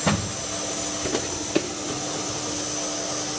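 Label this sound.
blow moulding machine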